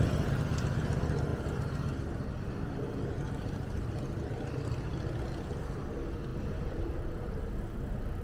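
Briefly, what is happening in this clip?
Road traffic and low wind rumble heard while cycling along a city road.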